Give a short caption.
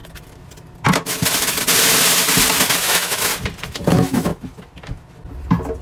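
A small brush scrubbing the pleated filter of a handheld vacuum cleaner in quick, rapid strokes.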